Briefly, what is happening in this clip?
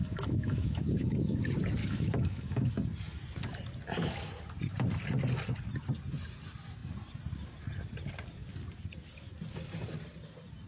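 A gill net being hauled by hand over the side of a small boat, with water splashing off the net and a few sharp knocks, over a low rumble of wind on the microphone.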